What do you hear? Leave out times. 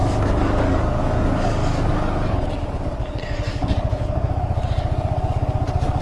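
Yamaha R15's single-cylinder engine running steadily at low revs as the motorcycle rolls slowly and pulls up.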